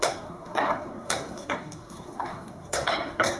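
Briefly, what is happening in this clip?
Chess pieces set down on a wooden board and chess-clock buttons struck in fast blitz play: a few sharp knocks.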